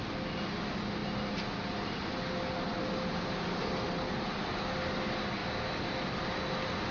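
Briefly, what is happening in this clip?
Steady, loud din of machinery running on a cardboard-box factory floor.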